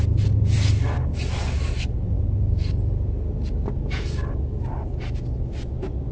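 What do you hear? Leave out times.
Kitchen knife slicing through chayote onto a plastic cutting board.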